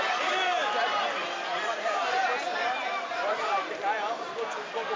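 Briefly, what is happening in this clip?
Crowd of spectators talking and calling out, many voices overlapping.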